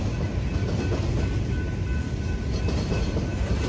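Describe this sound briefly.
Freight train of boxcars rolling past close by: a steady, continuous rumble of steel wheels on the rails.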